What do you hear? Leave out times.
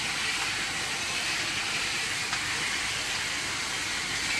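Rotary bottle-filling machine running, giving a steady hissing, whirring mechanical noise as water bottles are filled.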